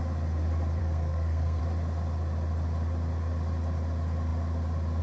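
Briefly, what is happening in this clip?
Diesel engines running steadily: a John Deere 630 combine harvester with a Perkins diesel, and a tractor close alongside.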